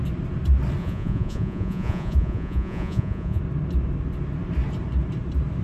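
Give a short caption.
A car driving on the road: a steady low rumble of engine and tyres.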